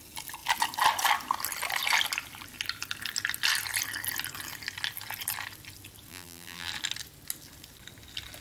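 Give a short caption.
Close-miked wet, sticky food sounds: ketchup squeezed from a bottle onto a breakfast plate, with a fork working through the eggs and hash browns. It comes as dense clusters of crackles and squelches.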